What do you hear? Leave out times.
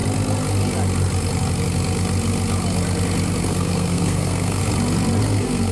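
Ferrari 458 Speciale's naturally aspirated V8 idling steadily.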